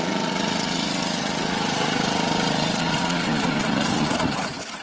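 Engine of a wheeled amphibious boat idling steadily, then stopping about four and a half seconds in.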